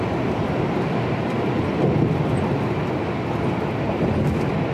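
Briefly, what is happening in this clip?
Steady drone of a Mercedes-Benz Actros lorry cruising, with diesel engine and tyre noise as heard in the cab.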